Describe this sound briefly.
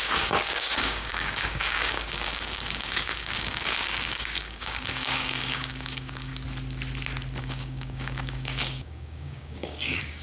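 Hands squeezing and kneading slime packed with foam beads: a run of small crackling pops and squishes.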